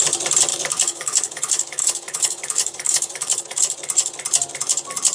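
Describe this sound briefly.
Chinese-made patcher sewing machine driven by a servo motor, stitching leather.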